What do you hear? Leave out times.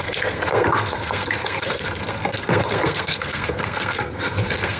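Metal spoon stirring a thin, milky liquid in a large plastic bowl: the liquid sloshes, and the spoon clicks irregularly against the bowl.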